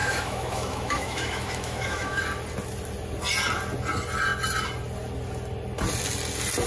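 Metal spatula scraping under a green gram dosa on a hot dosa tawa, working it loose in several short strokes over a faint sizzle, then two sharp knocks against the pan near the end as the dosa is flipped.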